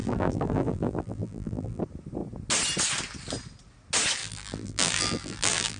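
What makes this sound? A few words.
rifle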